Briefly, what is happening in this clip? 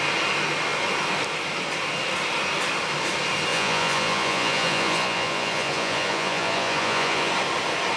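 Boeing 777 jet engines on final approach: a steady rushing noise with a high whine running through it.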